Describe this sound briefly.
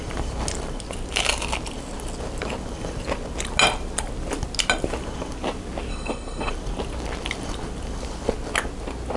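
Close-up chewing and crunching of crispy fried chicken, with irregular small crackles and mouth sounds.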